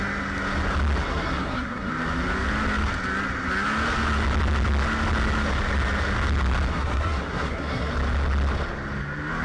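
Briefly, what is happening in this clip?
Polaris 550 Voyageur snowmobile's fan-cooled two-stroke twin running along a trail. Its pitch rises and falls again and again as the throttle is opened and eased off.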